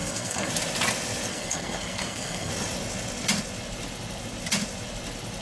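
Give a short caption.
Rowe/AMI MM-5 jukebox record-changer mechanism running through its record-return cycle, lifting the disc off the turntable and returning it to the carousel magazine. A steady mechanical whir is broken by several sharp clacks at irregular intervals.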